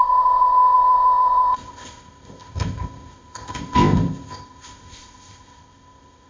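A steady test-tone beep of the kind played with TV colour bars, held for about two seconds and cutting off sharply. Then a few knocks and a louder thud about three and a half seconds in as a door is handled.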